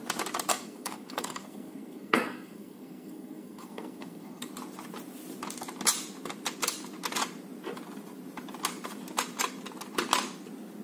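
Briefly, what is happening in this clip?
Hard plastic parts of a Nerf Elite Retaliator blaster being handled and fitted together: irregular clicks, taps and clatter of the shell halves and internal pieces, coming in busy clusters with short pauses between.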